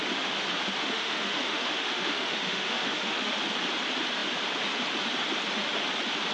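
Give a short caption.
Small rocky brook running over and between rocks: a steady rush of water.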